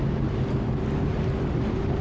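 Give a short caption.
Sea-Doo personal watercraft engine running steadily while under way, with wind buffeting the microphone and water noise from the hull.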